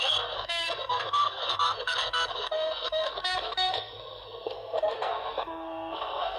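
Olympus micro-cassette recorder playing back cut-up tape audio through its small speaker, muffled inside a board box packed with wool: choppy fragments of recorded sound that start and stop abruptly, with a short steady tone about five and a half seconds in.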